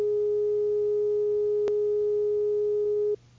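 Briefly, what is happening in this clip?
Steady reference test tone, a single unchanging pure pitch, recorded under a commercial's slate on a broadcast videotape.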